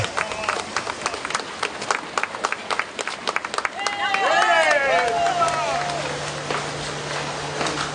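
Scattered hand clapping from a few people for about four seconds. Then comes a short run of high, falling calls, and a low steady hum sets in just after halfway.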